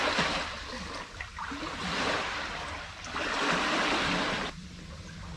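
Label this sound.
ocean waves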